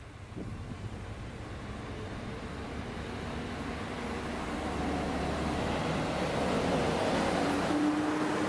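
Hisatsu Orange Railway diesel railcar pulling away and passing close by, its engine and running noise growing steadily louder as it gathers speed, with a steady engine tone in the last few seconds.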